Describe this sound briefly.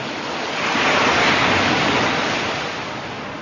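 Sea surf breaking on a beach.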